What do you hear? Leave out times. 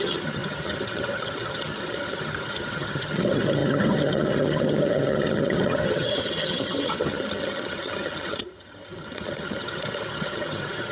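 Scuba diver breathing through a regulator underwater.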